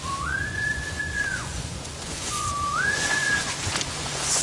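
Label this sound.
whistling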